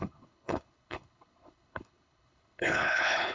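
Three sharp clicks from a small circuit board being handled, then a breathy exhale about a second long near the end, the loudest sound here.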